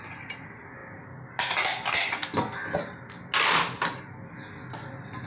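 Metal kitchen utensils clattering: a quick cluster of knocks about one and a half seconds in, then a louder scraping rattle about a second and a half later.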